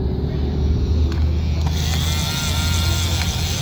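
Small electric motor of a battery-powered toy bubble gun whirring steadily, with a faint higher whine joining about halfway through.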